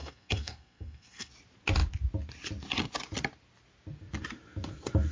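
Pokémon trading cards being slid and flicked through in the hand, a run of soft, irregular card clicks and slaps.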